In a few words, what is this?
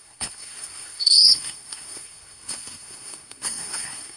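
monkey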